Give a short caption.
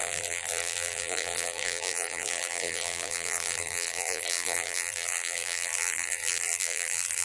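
Tap water running steadily into a bathtub.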